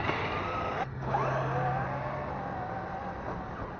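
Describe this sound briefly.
Traxxas TRX-4 RC crawler's electric motor and gear train whining as it climbs a snow bank, the pitch wavering up and down with the throttle.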